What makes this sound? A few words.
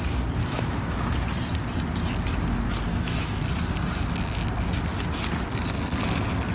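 leaves rustling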